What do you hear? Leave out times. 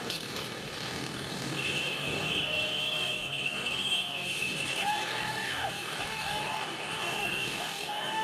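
Many small motorcycles running together, with horns sounding in long held blasts that come and go and men's voices shouting over the engines.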